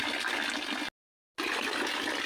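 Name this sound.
rushing noise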